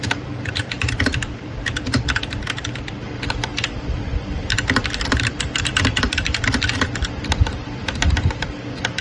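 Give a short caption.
Typing on a white backlit mechanical keyboard with long press-on nails, the keys clacking in quick runs broken by short pauses.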